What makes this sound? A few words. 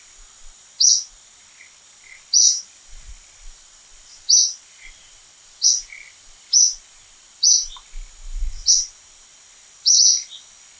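bird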